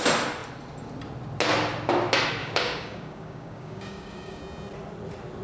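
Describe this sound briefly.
Light hammer taps on a steel drift, seating a tight valve spring retainer and its collets in an air-cooled cylinder head.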